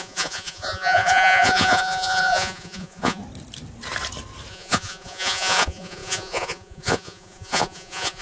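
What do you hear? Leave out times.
Split firewood being handled and stacked: many sharp wooden knocks and clatters.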